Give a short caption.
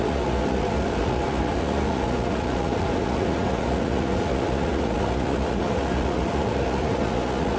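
A steady machine hum with a hiss over it and a few faint steady tones, unchanging throughout: a running appliance such as room ventilation.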